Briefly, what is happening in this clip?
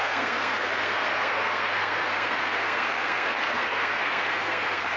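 A large audience applauding in reaction to a comedy punchline.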